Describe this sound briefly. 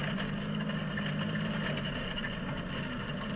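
Can-Am Maverick X3's turbocharged three-cylinder engine running steadily under load while driving across sand.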